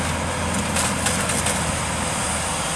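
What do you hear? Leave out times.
Fendt 930 tractor's six-cylinder diesel engine running steadily under load while pulling a seed drill, with a low hum.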